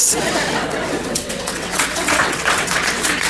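A sung closing word ends in a brief, loud hissing 's', then faint voices murmur with small scattered sounds in a hall.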